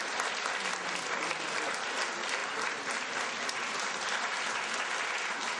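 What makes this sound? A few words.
applause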